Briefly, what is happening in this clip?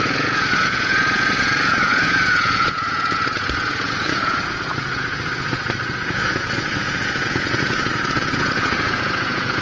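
Trials motorcycle engines running at low speed on a rough, steep trail.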